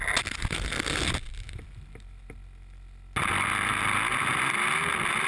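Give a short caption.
Onboard sound of a radio-controlled Cub model airplane: engine and rushing air, loud. It comes in several stretches that cut off abruptly, with near silence between them.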